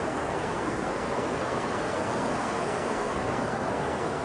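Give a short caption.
Fast river current rushing over and around rocks: a steady, unbroken rush of moving water.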